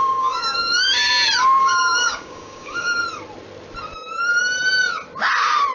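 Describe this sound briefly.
Fox calling.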